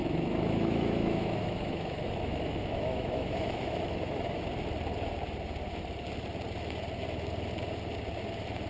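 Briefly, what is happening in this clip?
Golf cart driving on a dirt road, its small engine running steadily, picked up by a camera mounted on the cart's side.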